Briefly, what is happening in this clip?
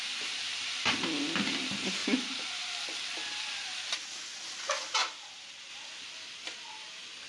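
Sliced ivy gourd, onion and chilli sizzling steadily in a metal kadai.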